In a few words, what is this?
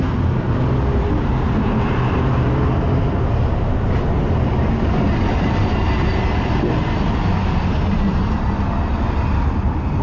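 traffic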